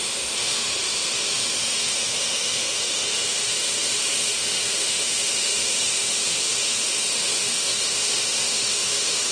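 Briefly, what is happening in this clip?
An electric power tool's motor running steadily.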